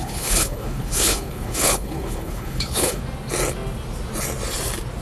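A person slurping thin, curly Chinese-style ramen noodles, about six short, sharp slurps.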